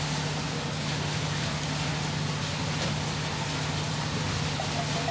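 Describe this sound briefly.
Steady low machinery drone with an even hiss over it, unchanging throughout: the running of a moored ship's engine or generator alongside the quay.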